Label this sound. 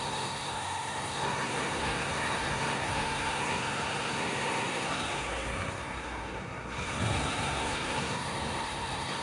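electric chainsaw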